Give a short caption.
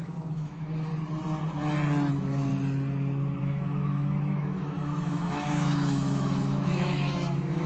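Engines of several small stock race cars running at speed around a short paved oval. The engine note swells and fades repeatedly as cars pass close by.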